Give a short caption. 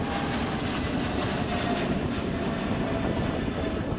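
Boeing 777-300ER's twin GE90 turbofans at takeoff thrust as the airliner climbs away: steady jet engine noise with a thin whine that slowly falls in pitch.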